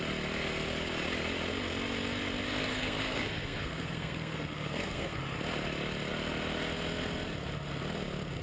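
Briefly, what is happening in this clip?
Honda CRF250X dirt bike's single-cylinder four-stroke engine running under way. Its revs rise and fall again and again with the throttle.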